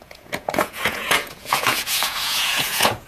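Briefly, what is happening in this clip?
Paper and card packaging being crinkled and torn while oracle cards are taken out and handled.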